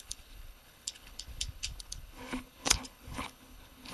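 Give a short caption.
Scattered computer mouse and keyboard clicks.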